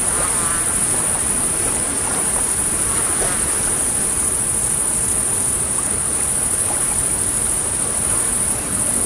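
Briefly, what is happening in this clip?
Crickets chirping in a steady, high-pitched chorus that never lets up, over a soft even hiss.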